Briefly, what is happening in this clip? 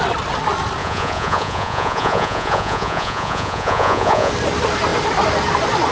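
A large flock of broiler chickens calling all at once: a dense, steady chatter of overlapping peeps and clucks.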